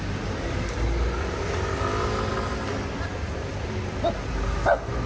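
Steady low rumble of road traffic with a car engine running close by. A few short, sharp sounds come near the end.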